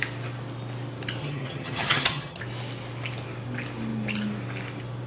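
A person chewing a mouthful of fried chicken sandwich close to the microphone: irregular small clicks and smacks of the mouth, over a steady low hum.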